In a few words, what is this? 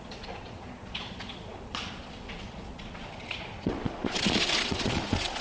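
footsteps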